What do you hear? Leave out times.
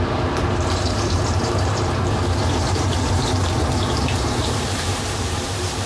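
Cut crab pieces frying in hot oil in a wok.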